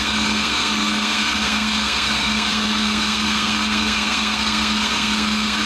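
1942 Cincinnati tool and cutter grinder running steadily, its cup wheel grinding the tip of a brazed-carbide boring tool: an even motor hum under a steady grinding hiss.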